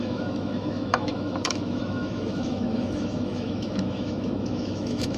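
Steady background hum of a shop interior, with two short clicks about one and a half seconds in.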